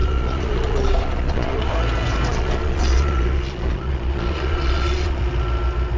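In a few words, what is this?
track loader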